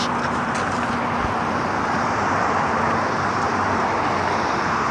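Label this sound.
longboard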